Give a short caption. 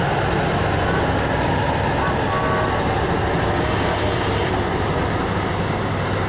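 Burlington EMD E5 diesel locomotive and stainless-steel Zephyr passenger cars rolling past, engines running and wheels rumbling on the rails, growing slowly fainter as the train draws away.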